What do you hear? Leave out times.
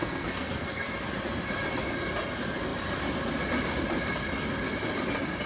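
Freight train cars rolling steadily past, a continuous rumble with wheels clacking over the rail joints.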